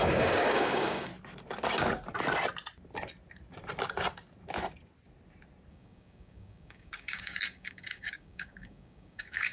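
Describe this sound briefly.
Toy packaging and toys being handled during an unboxing.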